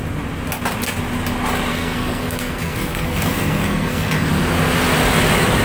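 Hot-air heat gun running: a steady fan hum with a rushing hiss that slowly grows louder, with a few light clicks and crackles of vinyl film being handled.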